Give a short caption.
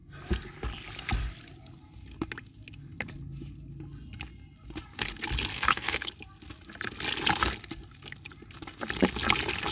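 Blocks of dry grey dirt crushed by hand.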